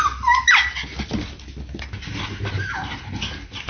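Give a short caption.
F1B cockapoo puppy whimpering and giving short little yips.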